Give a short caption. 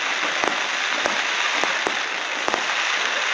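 Aerial fireworks bursting: many sharp pops over a dense, steady crackle.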